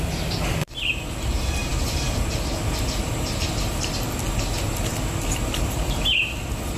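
A steady low rumbling noise that briefly cuts out about a second in, with a bird chirping twice in the background: a short falling chirp about a second in and another near the end.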